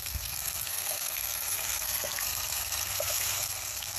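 Pieces of fish deep-frying in hot oil, a steady sizzle with many small scattered pops and crackles.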